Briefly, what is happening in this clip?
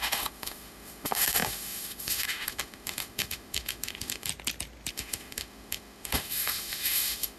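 Thin translucent paper sheets and sticker pieces being shuffled and flipped by hand, crisp rustling and crinkling that comes and goes with short quiet pauses between handlings.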